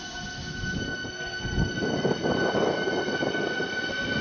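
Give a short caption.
Hankyu 1300 series electric train pulling away, its Toyo Denki IGBT VVVF inverter (RG6021-A-M) driving the traction motors.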